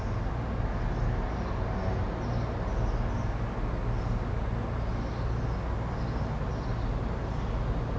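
Steady low rumble with a constant hiss of background noise, unchanging throughout.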